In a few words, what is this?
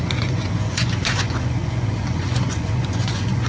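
packaging handling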